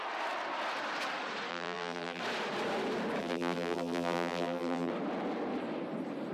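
Formation of KAI T-50B jet trainers, each with a single turbofan, flying by in an aerobatic display: a steady jet roar whose pitch drops gradually as the formation passes.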